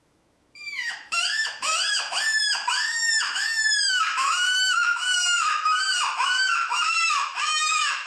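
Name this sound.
predator call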